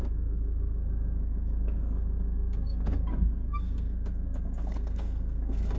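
Ford Transit van's engine running steadily, heard from inside the cab, with a few light clicks and a single thump about three seconds in.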